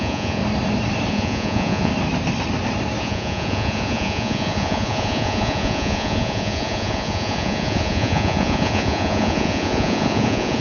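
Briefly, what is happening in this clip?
Freight cars of a passing CSX freight train rolling by at track speed: a loud, steady rumble of steel wheels on the rails that keeps going throughout.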